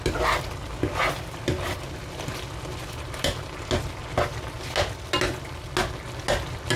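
A spatula stirring tteokbokki in a frying pan, scraping and clicking sharply against the pan about a dozen times, over the steady low bubble and sizzle of the simmering sauce.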